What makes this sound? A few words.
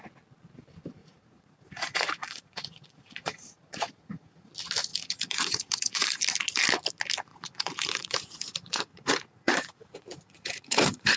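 plastic wrap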